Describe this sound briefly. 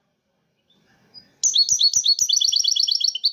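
European goldfinch (Moroccan wedani goldfinch) singing in its cage.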